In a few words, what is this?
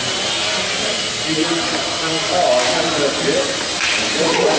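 quadcopter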